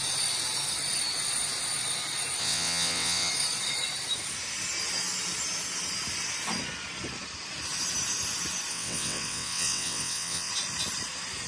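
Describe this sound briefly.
Sharp metallic knocks.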